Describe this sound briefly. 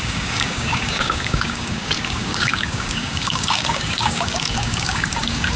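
Water dripping and trickling off wet gloves and a muddy find into a shallow river: many small scattered plinks and drips over a steady low rumble.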